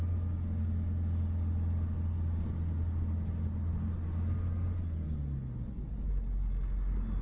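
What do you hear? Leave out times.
Car engine and road noise heard from inside the cabin while driving.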